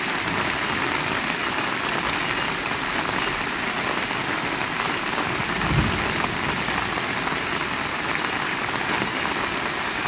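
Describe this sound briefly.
Heavy rain falling steadily, a dense even hiss.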